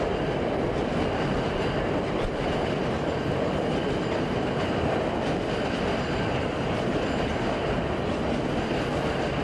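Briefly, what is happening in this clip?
VIA Rail passenger train passing on a steel trestle bridge overhead.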